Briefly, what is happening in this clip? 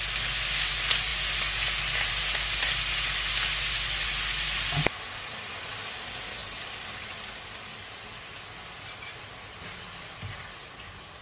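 Food sizzling as it fries in a non-stick wok-style pan, stirred with a silicone spatula.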